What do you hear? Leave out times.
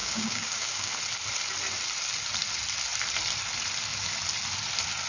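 Butter boiling in a pot, sizzling and crackling steadily at the frothy stage when its water content is cooking off on the way to ghee.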